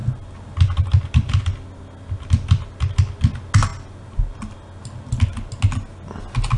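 Computer keyboard typing in short bursts of keystrokes, with one louder key press a little under four seconds in.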